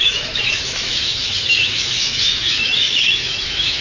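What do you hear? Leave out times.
A flock of exhibition budgerigars chattering all at once, many birds overlapping.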